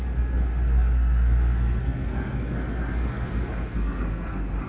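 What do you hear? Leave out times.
Boeing 737-800 jet engines at takeoff thrust.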